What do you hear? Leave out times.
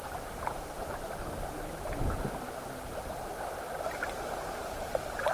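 Muffled underwater water noise of a river picked up by a submerged camera.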